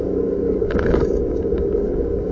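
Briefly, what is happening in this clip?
Suzuki Jimny JB23's 660 cc three-cylinder engine droning steadily with road rumble, heard from inside the cabin while driving.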